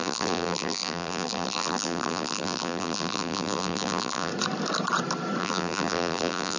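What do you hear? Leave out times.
Thin plastic water bottles being cut with a knife and scissors: irregular crackling, crinkling and sharp snipping clicks as the plastic bends and splits.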